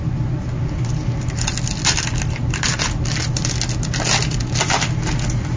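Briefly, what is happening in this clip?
Boxes and foil packs of trading cards being handled with gloved hands.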